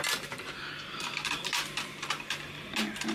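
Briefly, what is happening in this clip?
Irregular clicks and clatters of small hard objects being rummaged through on a desk in a search for a pen.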